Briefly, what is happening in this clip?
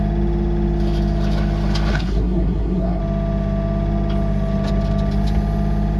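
Yanmar excavator's diesel engine running steadily, heard from inside the cab. Over it the hydraulics whine on and off, a tone that starts and stops many times as the boom and bucket are worked, with a few short knocks of the bucket and gravel.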